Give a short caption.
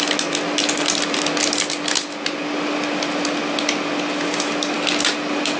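A plastic anti-static bag crinkling and crackling as an M.2 SSD is worked out of it by hand.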